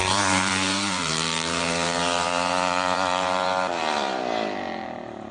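Tuned 325 cc Yamaha MX drag motorcycle's single-cylinder engine at full throttle on a run. Its high note drops about a second in as the bike passes. It holds steady, then falls away and fades from about three and a half seconds in as the bike recedes.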